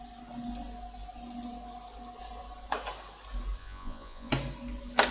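Computer mouse clicking in short scattered groups, with a few louder clicks in the second half, over a faint steady electrical hum.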